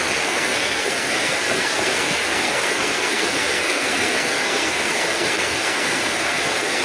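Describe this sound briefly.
Shallow, stony river flowing, a steady rushing of water.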